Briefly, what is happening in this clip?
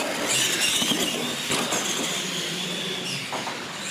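Radio-controlled monster trucks racing side by side on a concrete floor.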